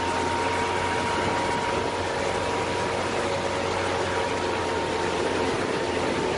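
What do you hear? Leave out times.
Pontoon boat's outboard motor running steadily as the boat moves along, with wind and water rush laid over its hum.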